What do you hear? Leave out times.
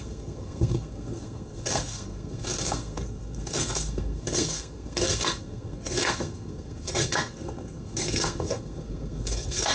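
Kitchen knife slicing an onion and knocking on a cutting board.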